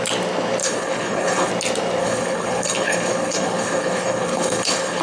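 A person chewing boiled egg white, with faint scattered mouth clicks. Near the end, a sharp clink as a metal spoon strikes a ceramic bowl of soaked kibble.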